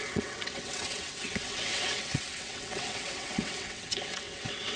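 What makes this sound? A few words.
bracken rustling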